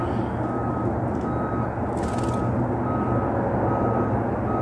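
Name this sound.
reversing alarm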